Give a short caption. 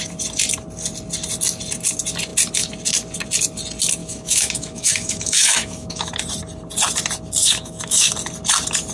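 Paper being torn by hand into small pieces: an irregular series of short rips and crinkles.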